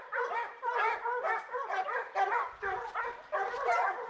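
A pack of hunting dogs baying continuously, several voices overlapping: hounds in cry on a wild boar during a flush from its bed.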